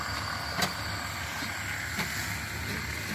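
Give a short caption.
Cement-block-making machinery running with a steady low mechanical rumble.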